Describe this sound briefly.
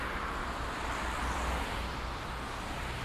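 City road traffic: several cars pass one after another, their tyre and engine noise swelling and fading, over a steady low rumble.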